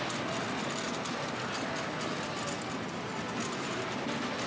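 Busy city street ambience: a steady hum of traffic and other vehicles, with scattered small clicks and knocks.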